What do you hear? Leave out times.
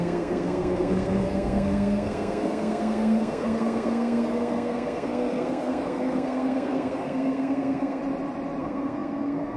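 Merseyrail third-rail electric train pulling away, its traction motors whining in several tones that rise slowly and steadily in pitch as it gathers speed, over the rumble of the wheels.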